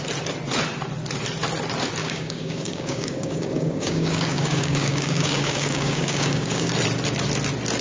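Thin plastic packet of cable ties crinkling and rustling as it is handled, with irregular crackles throughout.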